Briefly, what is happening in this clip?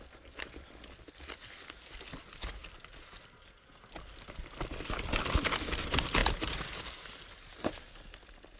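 Mountain bike riding down a steep, rough forest trail: tyres on dirt and leaves with a constant clatter of the bike rattling and clicking over roots and rock.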